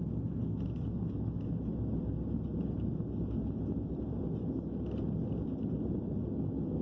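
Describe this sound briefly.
Steady low rumble of an airliner heard from inside the cabin as it rolls along the runway after landing: engine and rolling noise, with a few steady low engine tones running through it.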